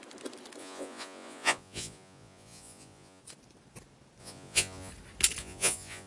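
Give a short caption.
Scattered taps and clicks of small resin pieces being handled.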